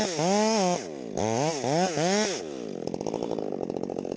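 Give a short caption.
Stihl chainsaw idling.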